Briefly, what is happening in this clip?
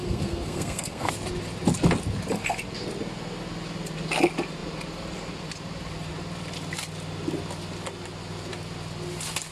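Plastic wrapping crinkling, with knocks and clicks, as a boxed air compressor is handled on a wooden table and its plastic cover is pulled off.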